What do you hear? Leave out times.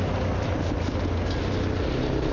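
Off-road motorcycle engine running steadily while riding, under a constant rushing noise.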